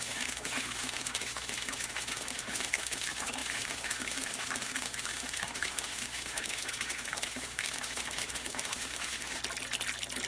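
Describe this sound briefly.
A stream of water pouring steadily into a tank and splashing on the surface, with a low steady hum underneath.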